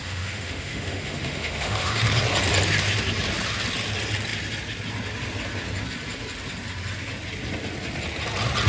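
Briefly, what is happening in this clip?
American Flyer S-gauge electric toy trains running on a layout.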